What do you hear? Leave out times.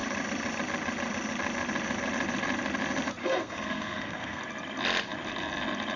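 Home-built RepRap Prusa i3 3D printer printing: its stepper motors buzz and whine in shifting tones as the print head and bed move, over the steady noise of its cooling fans.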